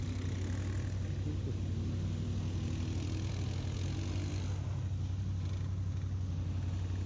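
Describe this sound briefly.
ATV engines: one quad's engine running steadily at a low idle, with another ATV revving up and down several times as it churns through mud and water.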